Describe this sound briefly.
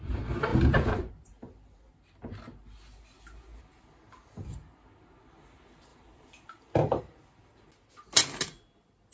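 Kitchen handling noises.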